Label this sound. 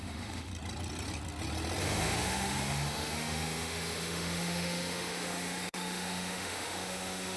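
tractor engine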